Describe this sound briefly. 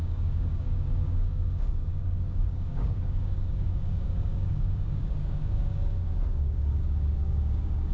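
Inside a 2010 IC FE300 school bus under way, heard from the rear seats: the MaxxForce DT inline-six diesel droning with heavy road rumble, its note drifting slowly as the speed changes. A few light clicks and rattles come through now and then.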